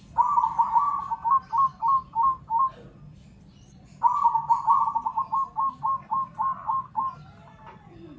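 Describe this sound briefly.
Zebra doves (perkutut), local and crossbred birds, cooing in answer to one another.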